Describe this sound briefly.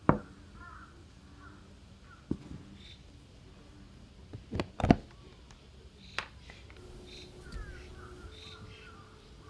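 Kitchen containers being handled: a handful of sharp, separate clicks and clacks.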